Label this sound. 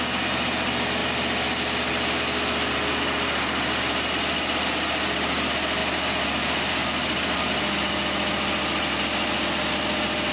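diesel engine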